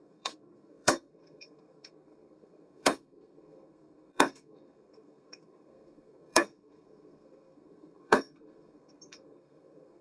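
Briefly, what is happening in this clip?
Hand hammer striking red-hot steel on an anvil while a hot cut chisel is forged.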